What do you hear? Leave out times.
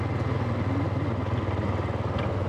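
Motorcycle engine running steadily while riding, under a loud, even rush of road and wind noise.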